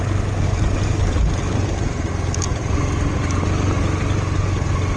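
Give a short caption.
Dirt bike engine running steadily under way as the bike is ridden along a dirt track.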